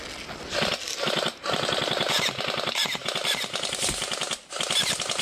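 Airsoft rifle firing on full auto in three rapid bursts, the middle one lasting nearly three seconds.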